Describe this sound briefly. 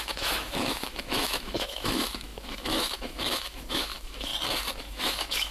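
A person biting and chewing brittle, crunchy food close to a clip-on microphone: dense, irregular crisp crunches and crackles.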